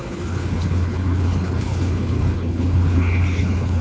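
A steady low hum, with a brief faint higher tone a little past three seconds in.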